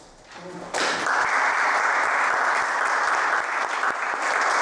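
Audience applauding, breaking out suddenly about a second in after a brief lull, dense clapping.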